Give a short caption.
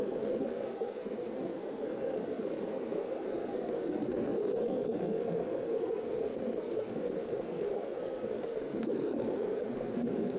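Steady bubbling and gurgling heard underwater: air streaming out of the sea-walking helmets and rising as bubbles. A few faint knocks break in now and then.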